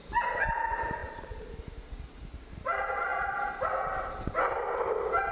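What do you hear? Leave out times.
A dog barking: about six drawn-out barks, some in quick pairs, with short pauses between them.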